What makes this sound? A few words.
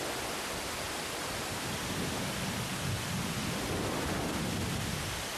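surf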